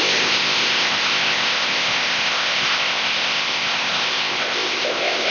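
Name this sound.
hiss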